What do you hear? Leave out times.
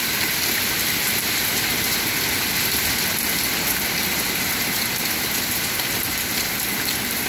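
Heavy hurricane rain pouring steadily: a dense, even hiss with scattered sharp ticks of drops striking close by.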